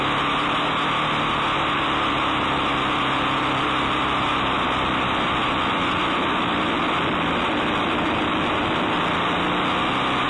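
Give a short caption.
Motorcycle engine running while riding, its pitch slowly rising and falling a few times with the throttle, under a loud steady rush of wind and road noise.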